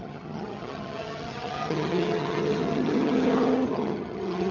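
Ferrari engines running: an engine note climbs in pitch, then about two seconds in the sound switches abruptly to a louder, deeper engine note that holds and creeps slightly higher.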